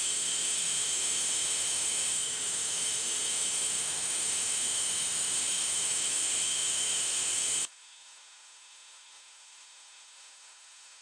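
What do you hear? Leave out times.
A shop vacuum runs with a steady hum.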